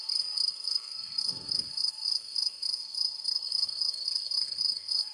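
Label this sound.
insect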